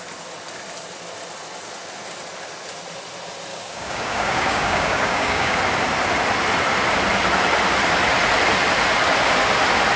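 O gauge model trains running on three-rail track: a steady rushing rumble of wheels and motors, which grows louder about three and a half seconds in.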